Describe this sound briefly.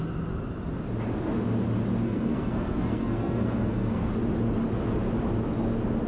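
New York City subway train moving along a station platform.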